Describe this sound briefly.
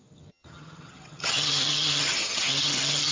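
Battery-powered grass trimmer, converted to spin plastic nylon cutting line, running and cutting grass.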